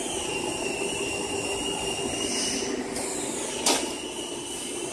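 Stainless steel V blender running, its drive motor and gearbox giving a steady hum with a faint high whine as the V-shaped vessel turns. A single sharp click about four seconds in.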